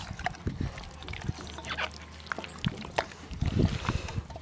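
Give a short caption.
Wet squelching and smacking of bare hands working thick spice paste into a whole raw chicken in a steel bowl: irregular squishes and small clicks, with a louder run of squelches a little before the hands let go.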